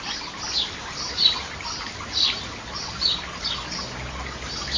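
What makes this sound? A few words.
bird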